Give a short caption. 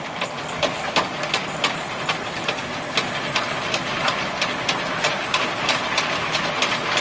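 OO gauge model goods train running along garden track: a rolling rumble of wagon wheels on the rails that grows steadily louder.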